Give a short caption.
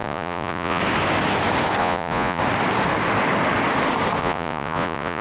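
Steady road traffic noise with a few sharp clicks or knocks scattered through it.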